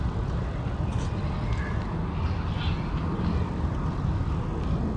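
Steady low rumble of outdoor background noise, with a few faint high sounds scattered through it.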